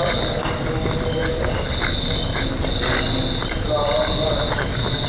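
Crickets trilling steadily in the background, one high continuous trill with a few short breaks, over soft clicks of fingers mixing rice on a plastic tray. A single sharp click comes about half a second in.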